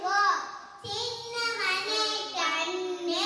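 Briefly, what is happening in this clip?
A young girl singing a nursery rhyme into a handheld microphone, in phrases of held notes with brief pauses between lines.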